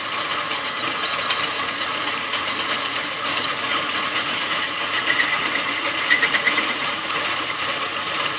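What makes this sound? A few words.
drill press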